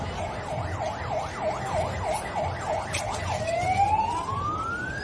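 Emergency-vehicle siren: a fast yelp of quick up-and-down sweeps, about three a second, switching a little past halfway into one long rising wail that levels off at the top near the end.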